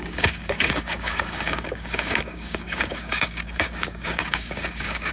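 Small paperboard box being opened by hand: the end flap pulled open and the cardboard rubbing between the fingers, with irregular light clicks and a few sharper ones past the middle.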